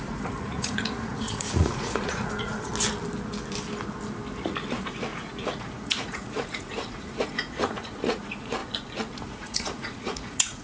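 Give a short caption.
Close-miked eating sounds: repeated bites and chewing of corn on the cob, with many short wet mouth clicks and smacks.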